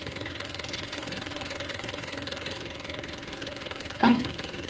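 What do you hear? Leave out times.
Farm tractor's diesel engine idling steadily.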